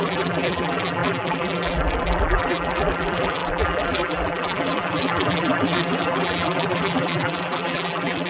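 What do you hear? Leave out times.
Steady wash of sea surf with wind blowing over the microphone.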